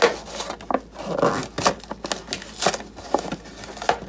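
Clear plastic blister packaging being peeled and prised off a toy's cardboard backing card: irregular crackles and sharp clicks of stiff plastic, the sharpest about a quarter-second in and again just after four seconds.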